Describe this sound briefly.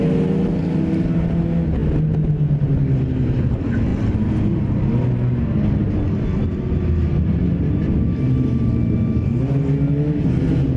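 Race car's engine running hard and revving up and down as it races, heard from inside the stripped cabin.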